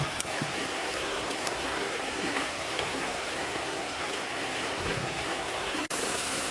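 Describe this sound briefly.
Steady rush of running water, like a stream, with a few faint clicks.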